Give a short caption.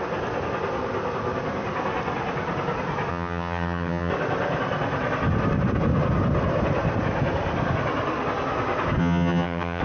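Steam-hauled train approaching, its sound growing steadily louder.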